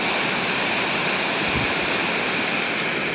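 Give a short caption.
Steady rush of a rocky mountain river running over stones.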